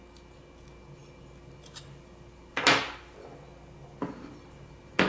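A pry tool clicking against a smartphone's speaker grill and frame while prying the grill up: one sharp click with a brief ring about two and a half seconds in, another click a second later, and a few quick clicks near the end.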